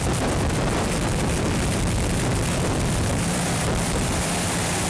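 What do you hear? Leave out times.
Loud, steady industrial noise of a steel fabrication shop.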